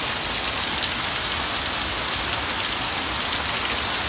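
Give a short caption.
Heavy rain falling steadily: a dense, even hiss of downpour with countless small drop impacts, unchanging throughout.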